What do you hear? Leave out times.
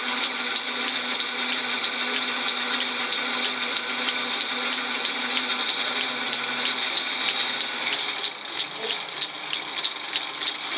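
Pillar drill boring a hole through a thick steel plate: the motor runs steadily while the bit cuts, with a fine rapid rattle of metal chips.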